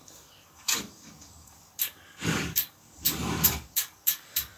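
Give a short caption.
Clicks and ticks of a spoke key turning spoke nipples and of spokes being handled as a rear wheel is tensioned in a truing stand.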